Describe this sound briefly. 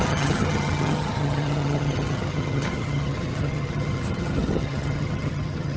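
An engine running steadily at an even idle.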